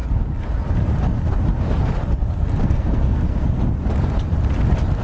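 Wind buffeting the microphone, a steady heavy rumble, over the running noise of a Snaefell Mountain Railway electric tramcar moving along its track.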